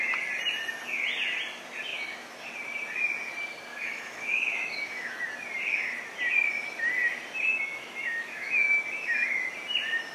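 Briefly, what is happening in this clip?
Dense, unbroken chorus of many birds chirping and whistling, with a faint steady high-pitched buzz behind it.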